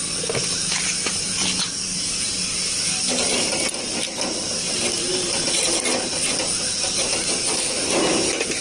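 Chicken grilling on a wire rack over charcoal: a steady sizzling hiss with scattered sharp crackles and clicks.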